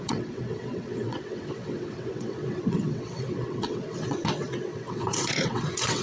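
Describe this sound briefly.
Plastic side trim cover of a car seat being unscrewed with a Phillips screwdriver and worked loose by hand. It is heard as scattered clicks and knocks with a few louder scrapes of plastic over a steady low background.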